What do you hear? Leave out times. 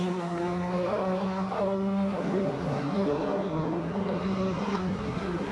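A procession of Lamborghini sports cars driving past one after another, their loud engine notes overlapping and rising and falling as each car revs and passes.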